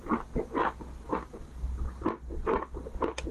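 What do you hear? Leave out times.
Close-miked crunching of crumbly, frozen coloured ice being bitten and chewed, a fast, irregular run of sharp cracks.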